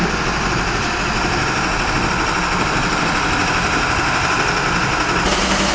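Caterpillar 950F wheel loader's diesel engine running at a steady idle.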